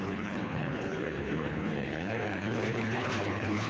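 250-class motocross bike engines revving hard, their pitch rising and falling with the throttle.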